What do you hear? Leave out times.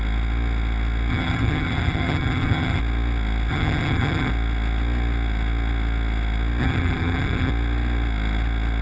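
Small two-stroke petrol engine of an HPI Baja 5B 1/5-scale RC buggy idling steadily while the car sits still.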